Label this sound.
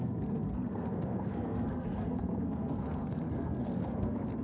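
wind noise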